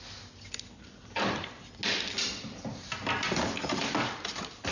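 Unpacking noises: a power adapter's cord and the packaging in a cardboard box being handled, with irregular rustles and knocks, the loudest knock about two seconds in.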